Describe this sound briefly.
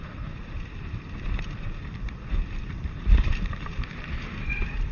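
Nukeproof Mega TR 275 full-suspension mountain bike riding down a wet grassy singletrack: a continuous rumble of tyres and rattling bike with frequent sharp knocks over bumps.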